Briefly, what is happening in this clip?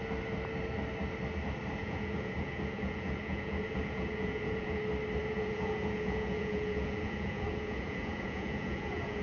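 Odakyu 3000 series electric train heard from inside the car: a steady rumble of wheels on rail with the Mitsubishi IGBT inverter's high whine and the traction motors' tone.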